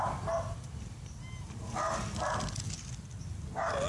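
A domestic cat meowing twice, about two seconds apart, the hungry calls of a cat waiting to be fed.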